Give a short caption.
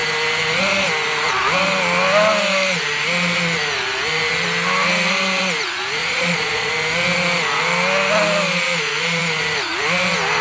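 DJI FPV drone's motors and propellers buzzing in flight, the pitch rising and falling continually as the throttle changes.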